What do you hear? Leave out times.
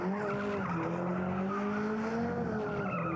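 Subaru Impreza running a swapped-in 2004 JDM STI turbocharged flat-four, held high in the revs with the tyres squealing through a donut.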